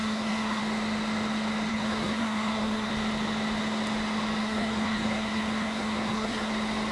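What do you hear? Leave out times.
Cold-air cooling blower running steadily, a constant rush of air with a low hum, aimed at the lips during laser treatment to carry off the heat.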